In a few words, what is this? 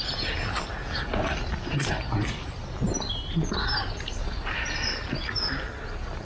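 bird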